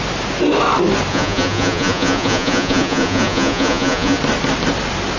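HB graphite pencil rubbing on hot-press watercolour paper in quick back-and-forth shading strokes, about four or five a second.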